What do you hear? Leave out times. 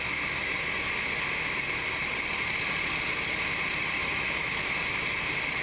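Nine-cylinder radial engine of a propeller trainer aircraft running steadily in flight, heard from inside the cockpit together with propeller and wind noise.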